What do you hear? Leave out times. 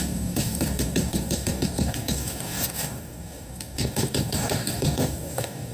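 The paper casing of a Dugong firecracker being tapped and shaken to empty out its powder.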